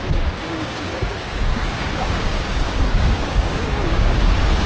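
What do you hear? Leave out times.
Wind buffeting the microphone over the wash of Gulf surf.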